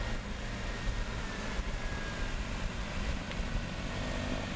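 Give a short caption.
Small 49cc Honda Ruckus scooters riding in a group, their engines buzzing under heavy wind rumble on the microphone.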